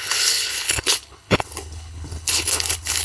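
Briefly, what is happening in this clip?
Vinyl LP sleeves and packaging being handled: soft rustling and crinkling.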